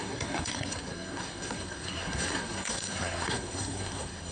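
Footsteps on the forest floor and several sharp wooden knocks as stripped wooden poles are handled and laid onto a bed frame, the loudest knock about three seconds in.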